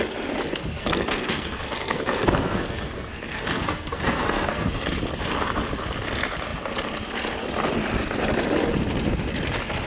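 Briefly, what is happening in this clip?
Wind buffeting an action camera's microphone as a mountain bike runs fast down a dry dirt trail, its tyres rolling over dirt and dead leaves, with frequent clatters and knocks from the bike over bumps.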